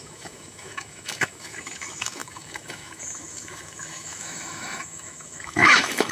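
A pig in a muddy pen gives one short, loud call about five seconds in, followed by a few smaller sounds; before it there are only faint pen sounds.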